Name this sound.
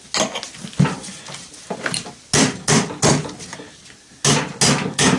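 hammer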